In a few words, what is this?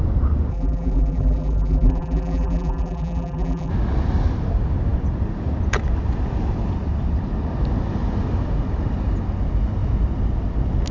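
fishing pliers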